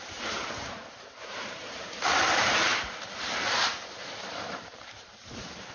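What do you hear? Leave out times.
Handling sounds with no machine running: a series of knocks and clunks at the grinding machine.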